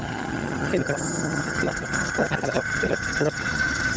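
A vacuum pump runs, drawing the air out of a clear acrylic vacuum chamber through its hose. A steady high tone sets in about a second in and holds.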